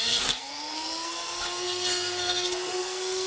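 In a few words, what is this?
rotary tool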